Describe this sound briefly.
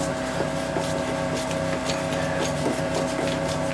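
Scattered light clicks and taps from hands working plastic RV water-line fittings onto PEX lines, over a steady hum.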